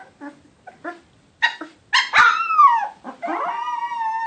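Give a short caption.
Eighteen-day-old goldador puppies squeaking and yelping in short, scattered cries.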